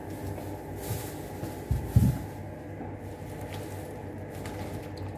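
Groceries being handled while being unpacked from a plastic shopping bag: rustling and handling noises, with two low thumps about two seconds in. A steady hum runs underneath.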